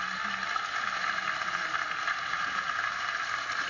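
Large crowd applauding steadily, played back over an auditorium's loudspeakers.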